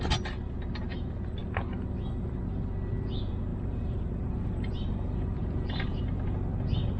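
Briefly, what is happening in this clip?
Metal parts being handled on a steel workbench: scattered scrapes, rubs and light clinks.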